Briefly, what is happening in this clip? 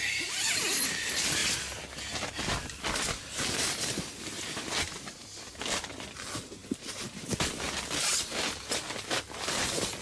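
Footsteps crunching and rustling through the forest floor: dense, irregular crackles for most of the stretch.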